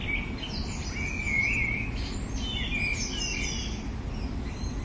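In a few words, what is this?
songbird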